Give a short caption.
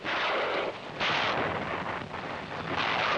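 Helicopter gunship rocket fire and explosions.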